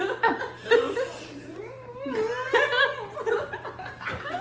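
A woman laughing in short bursts, with breathy gaps between them.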